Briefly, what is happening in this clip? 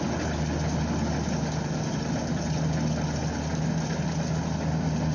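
Kubota Pro688Q combine harvester's diesel engine running steadily as the machine cuts rice, a dense continuous mechanical drone with a low hum underneath.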